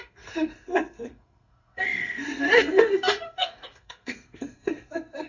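A man laughing in a string of short bursts, with a louder, longer laugh about one and a half seconds in.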